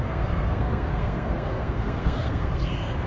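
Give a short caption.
Open rural outdoor ambience.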